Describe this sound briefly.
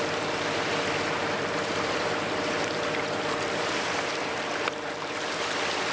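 Steady engine drone with several held tones, over an even hiss of noise like running water.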